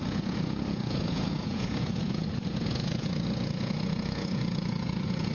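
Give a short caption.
Briggs & Stratton LO206 single-cylinder four-stroke kart engines, the onboard kart's own and those of the pack around it, running steadily with no hard revving.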